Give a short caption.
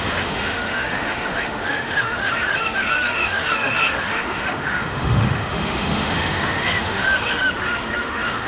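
A flock of gulls calling continuously over surf.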